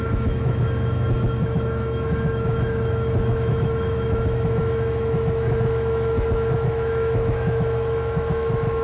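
A loud, steady low drone, a deep rumble with a constant humming tone over it, unchanging throughout.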